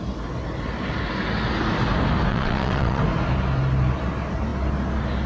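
A car driving along, heard from inside the cabin: a steady low engine hum under tyre and road noise. The road noise grows louder about half a second in.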